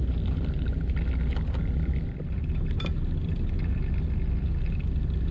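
Steady low rumble of a fishing boat's engine running, with a few light clicks of tackle being handled.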